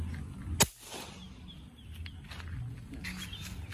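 A single sharp shot from a Pasopati AK Mini Lipat semi-PCP air rifle, charged with four pumps, about a second in. It is fired through a chronograph, which reads 954.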